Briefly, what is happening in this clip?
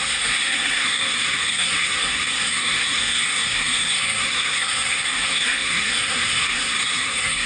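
Snowmobile engine running at a steady cruising speed, its pitch holding nearly constant, under a continuous rushing noise.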